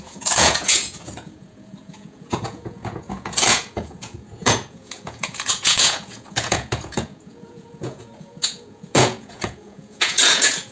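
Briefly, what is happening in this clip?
Metal parts of an electric iron being unscrewed, pried apart and handled on a workbench: irregular sharp clicks and knocks, with a few short clattering scrapes.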